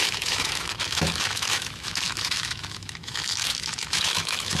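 Thin clear plastic bag crinkling and rustling in the hands as a toy part is worked out of it, in irregular bursts, with one short knock about a second in.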